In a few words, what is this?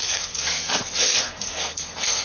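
plaster scraping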